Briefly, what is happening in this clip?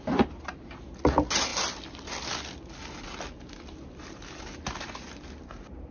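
Tissue paper rustling and crinkling, with a few knocks, as studded high-heel pumps are unwrapped from a shoebox.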